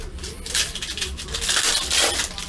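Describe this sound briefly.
Shiny plastic wrapper of a hockey card pack being torn open and crinkled by hand, with cards sliding against each other.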